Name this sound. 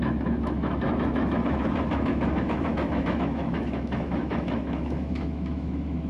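excavator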